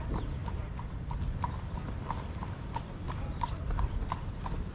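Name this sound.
horse hooves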